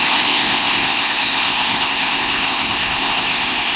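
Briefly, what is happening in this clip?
Fast river water rushing over rapids in a steady, even rush.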